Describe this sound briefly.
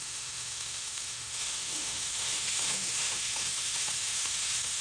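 Raw chicken pieces sizzling in hot oil with garlic and ginger in a nonstick pan, stirred with chopsticks that tap lightly against the pan now and then.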